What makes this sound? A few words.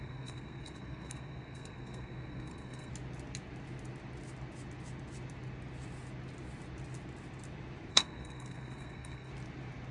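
wood carving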